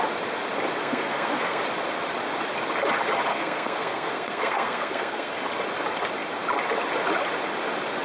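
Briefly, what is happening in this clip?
A steady hiss of moving water.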